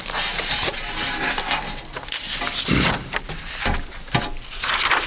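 Sheets of paper rustling and shuffling as they are handled at a lectern, with a sharp tap a little over two seconds in.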